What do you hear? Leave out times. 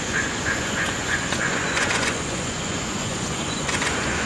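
Forest birds and insects.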